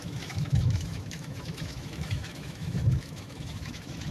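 Car cabin on a wet road: a low road and engine rumble that swells now and then, with tyres hissing on wet pavement and light rain ticking on the windshield.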